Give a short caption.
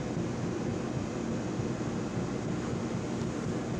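Steady background hum and hiss, like a fan or air conditioner running.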